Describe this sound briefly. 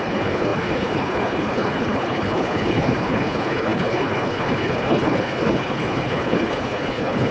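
Mobile crane's engine and hydraulics running steadily under load while it holds a suspended heavy load, a loud even machine noise with a steady high whine through it.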